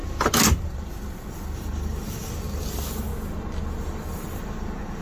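Scania truck's diesel engine running with a steady low rumble, heard from inside the cab as the truck creeps up to couple its trailer, with one short, sharp noise about half a second in.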